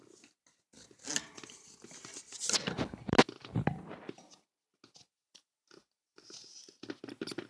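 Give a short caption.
Pet mice rustling and nibbling in wood-shaving bedding inside a plastic hideout.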